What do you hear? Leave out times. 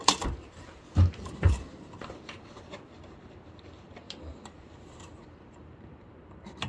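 Steel tape measure and pencil handled on a wooden 2x4 while measuring and marking a cut.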